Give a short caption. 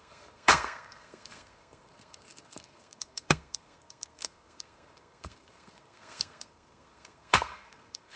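Axe splitting firewood on a chopping block.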